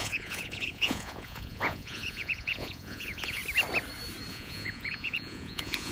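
A brood of wild ducklings peeping faintly, with many short high calls scattered throughout.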